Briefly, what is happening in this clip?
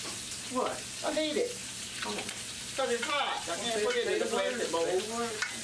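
Stuffed crabs sizzling as they fry in a cast-iron skillet, with a fork and metal spatula scraping and turning them in the pan. Indistinct talking underneath.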